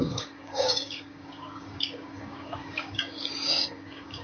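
Eating sounds: chewing with scattered short clicks and clinks of dishes, over a steady low hum.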